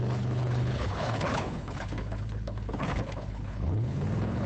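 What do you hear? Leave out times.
A pickup truck's engine revving hard, and the crunching and scraping of sheet metal as a stripped, wrecked car tips over onto its roof; the engine revs up and falls away again later.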